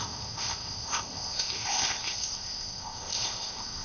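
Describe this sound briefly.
A steady, high-pitched drone of insects on two pitches, with a few short clicks and rustles.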